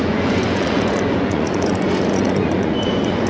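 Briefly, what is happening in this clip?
Wind blowing over the microphone: a steady low rushing noise.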